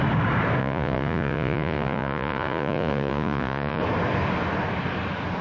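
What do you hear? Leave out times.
Boeing 737-800 jet airliner landing.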